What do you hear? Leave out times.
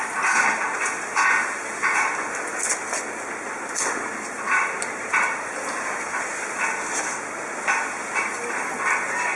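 Scattered light taps and clicks of hands and utensils handling food on a plastic cutting board and countertop while sandwich layers of bread and bacon are put in place, over a steady low hiss.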